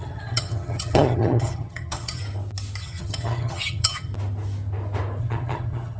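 Metal spoon clinking and scraping against a bowl and cups while spooning out chunky strawberry topping: a run of light, irregular clicks over a steady low hum.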